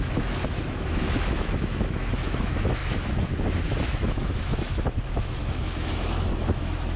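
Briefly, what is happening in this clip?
Steady wind buffeting the microphone over water lapping around a small boat on a rippled lake.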